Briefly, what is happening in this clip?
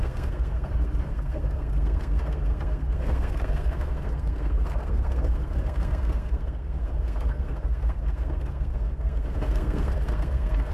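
Off-road vehicle driving on a dirt road, heard from inside the cabin: a steady low engine note under the loud rumble of the tyres and body over the rough surface.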